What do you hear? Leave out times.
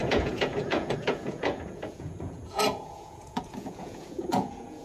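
John Deere tractor's diesel engine shutting down after its fuel-stop knob is pulled.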